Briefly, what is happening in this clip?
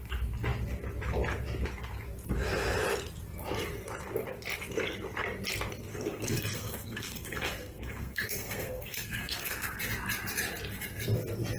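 Steel fork and spoon twirling spaghetti and tapping and scraping on a ceramic plate: light, scattered clinks with a few louder ones.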